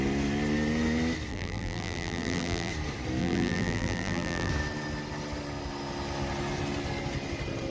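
The 125 cc two-stroke engine of a 2003 Minsk motorcycle is being ridden under acceleration. Its revs climb, break off about one and a half seconds in as it changes up a gear, and climb again before it settles into steady running.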